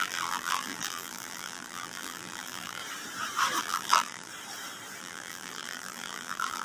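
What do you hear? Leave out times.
Chef's knife cutting small mackerel tuna crosswise on a wooden cutting board: soft slicing through flesh and bone, with scattered sharp taps of the blade against the board, over a steady background hiss.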